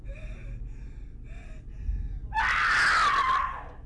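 A young woman's voice in distress: short gasping sobs about twice a second, then a loud scream lasting just over a second, starting about two and a half seconds in, its pitch sliding slightly down.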